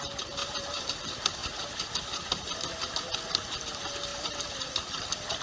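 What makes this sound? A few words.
boat motor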